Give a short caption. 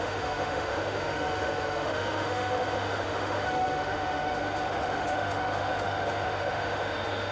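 Metal lathe running steadily while the tool takes a light 0.1 mm finishing cut on a shaft.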